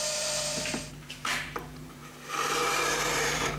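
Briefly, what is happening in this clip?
Vertical milling machine face-milling the edge of a cast aluminium plate.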